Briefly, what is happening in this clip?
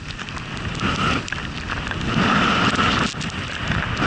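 Wind rushing over an action camera's microphone during a fast powder descent, mixed with the hiss of snow spray.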